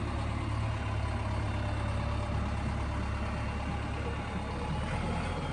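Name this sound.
backhoe engine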